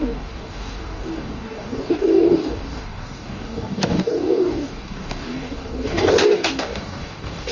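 Domestic tumbler pigeons cooing: four coos about two seconds apart, with a few short sharp clicks in the middle and near the end.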